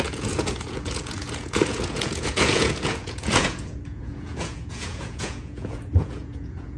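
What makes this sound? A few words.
plastic bag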